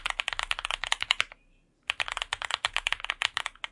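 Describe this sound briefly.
Fast typing on a QK65 gasket-mount custom mechanical keyboard with lubed Moondrop tactile switches, an aluminium plate and GMK keycaps.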